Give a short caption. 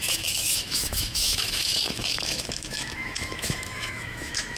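A cat's claws scratching and rasping on tree bark as it climbs.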